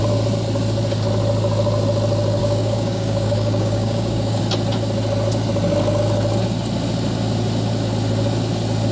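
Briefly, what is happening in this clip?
Diesel engines of a JCB 3DX backhoe loader and a tractor idling steadily: an even low hum with a higher drone that fades out now and then.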